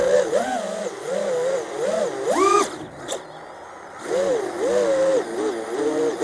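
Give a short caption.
Holybro Kopis II racing quadcopter's motors and propellers buzzing, the pitch wavering up and down with the throttle.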